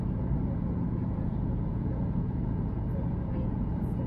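Steady low rumble of a Boeing 737-800's CFM56 engines and airflow, heard inside the passenger cabin.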